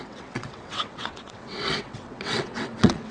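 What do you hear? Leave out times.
Wooden Japanese splitting gauge (wari-kebiki) drawn along a thin wooden board, its blade scratching the wood in short strokes.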